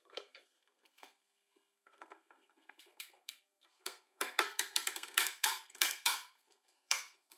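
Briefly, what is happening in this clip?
Scattered small clicks, taps and rustles of hands fitting plastic electrical parts (junction box, outlet, cable clips) onto a plywood bench.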